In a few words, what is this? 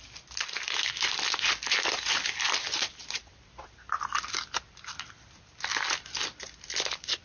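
slime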